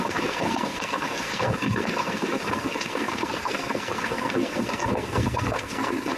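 NutraMilk nut processor grinding almonds, heard only faintly as a choppy crackle through Zoom's noise suppression, with a low motor hum coming through about four and a half seconds in.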